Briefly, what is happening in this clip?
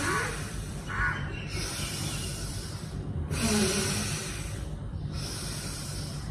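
A woman's deep breathing close to the microphone: slow breaths in and out, four long breaths in all, paced to raising and lowering a leg in a seated yoga exercise. Two of the breaths open with a brief voiced hum that slides up in pitch.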